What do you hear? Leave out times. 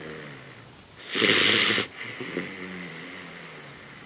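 A Hungarian vizsla puppy snoring in its sleep.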